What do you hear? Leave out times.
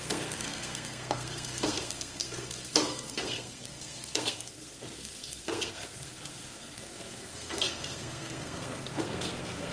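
Sliced garlic and shallots sizzling in hot oil in a wok, stirred with a metal spatula that clicks and scrapes against the pan at irregular moments.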